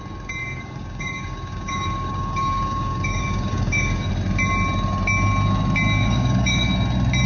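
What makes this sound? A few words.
train horn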